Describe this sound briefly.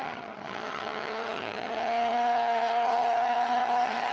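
Rally cars driven hard on a gravel stage. First a Mitsubishi Lancer Evolution rally car passes with its engine revving up and down.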